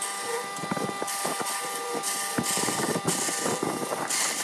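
Wood lathe turning a bamboo-chopstick and epoxy blank while a gouge cuts into it: a continuous hissing, scraping cut with shavings coming off. A steady thin hum from the lathe runs underneath.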